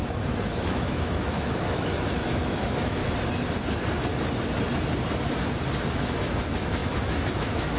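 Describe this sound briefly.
Autorack freight cars rolling past: a steady rumble of steel wheels on rail.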